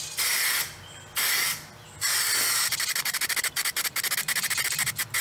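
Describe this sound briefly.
An Eastwood 2K clear-coat aerosol can with a trigger grip is sprayed onto a painted motorcycle fender.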